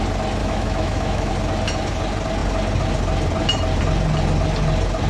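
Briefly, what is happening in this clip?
Guy Arab LUF bus's underfloor diesel engine running steadily at low revs as the bus moves slowly, heard from inside the cab, with a steady whine over the engine hum.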